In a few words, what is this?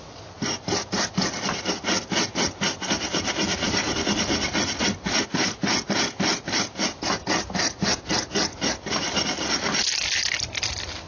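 wire brush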